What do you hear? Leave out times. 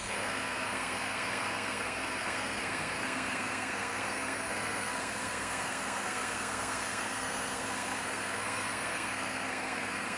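A continuous steady drone of heavy construction-site truck and plant engines running.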